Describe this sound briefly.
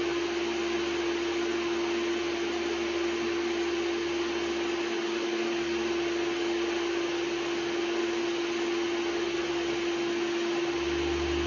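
Vintage Hoover canister vacuum cleaner running on carpet with a steady motor whine, its lower note shifting as the wand is worked.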